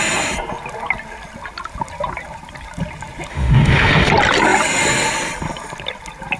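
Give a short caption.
Scuba diver breathing through a regulator underwater.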